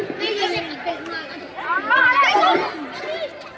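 Voices calling and chattering, with a loud, high-pitched shout about one and a half seconds in.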